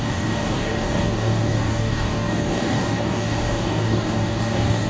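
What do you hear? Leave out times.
Aeroprakt A22-LS Foxbat's engine and propeller running steadily in flight, heard from inside the cabin: an even drone with a low hum that swells and fades slightly.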